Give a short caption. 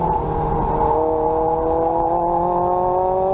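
2007 Lotus Elise's Toyota 1ZZ 1.8-litre four-cylinder engine accelerating on track, heard from a bumper-mounted camera over heavy wind and road rumble.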